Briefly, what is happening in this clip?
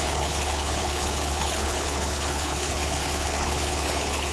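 Single-engine light aircraft's engine and propeller running at low power, heard from inside the cockpit while taxiing onto the runway.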